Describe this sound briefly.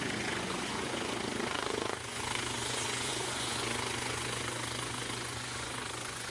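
UH-60 Black Hawk helicopter landing, its rotor and twin turboshaft engines running.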